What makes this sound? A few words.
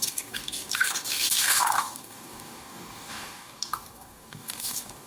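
pouring water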